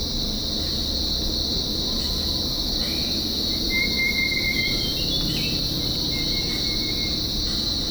Zhonggua Rd., Puli Township - Bird calls
Early morning, Bird calls